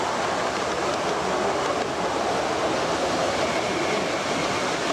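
Steady wash of noise from a busy exhibition hall, with a model train running past on the layout, its wheels rolling over the track.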